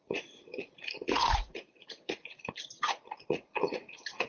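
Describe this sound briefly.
Close-miked mouth sounds of a person chewing and biting takeout Chinese food, a steady run of irregular wet smacks and clicks.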